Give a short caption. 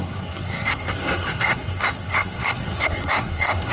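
Rubber-tapping knife shaving a thin strip of bark along the tapping cut of a rubber tree.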